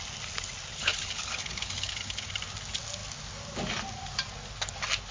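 Rabbit pieces sizzling in oil in a hot cast-iron skillet on a charcoal grill: a steady hiss with scattered pops and crackles.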